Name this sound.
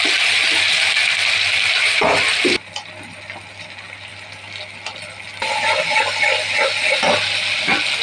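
frying sizzle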